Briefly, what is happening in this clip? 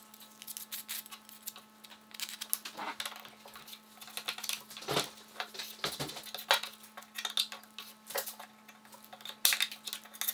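Close handling noises at a workbench: light clicks, taps and scraping as a thick black paste is spread and a tool is handled.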